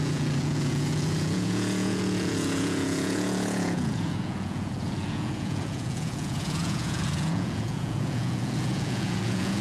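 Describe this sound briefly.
Engines of rear-wheel-drive race cars running hard on an ice track.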